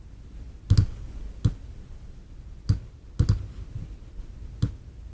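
Computer mouse clicking while colours and sliders are set on screen: a handful of short, sharp clicks at irregular intervals, some in quick pairs, over faint room noise.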